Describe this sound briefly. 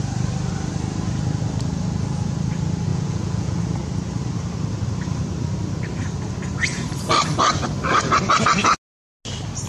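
A steady low rumble.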